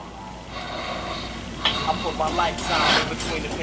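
A faint, indistinct voice, low and muffled, growing a little louder from about two seconds in.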